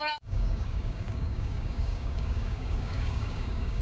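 Steady low rumble of a car driving, engine and road noise heard from inside the cabin; it starts abruptly about half a second in.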